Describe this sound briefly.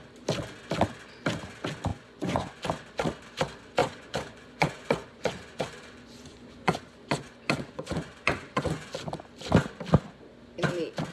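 Kitchen knife chopping fresh spinach and cilantro on a wooden cutting board.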